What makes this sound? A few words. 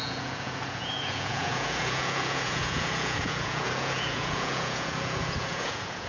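outdoor ambience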